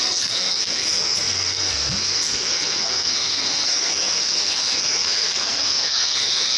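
Steady, high-pitched chirring of insects in an outdoor insect chorus, unbroken throughout.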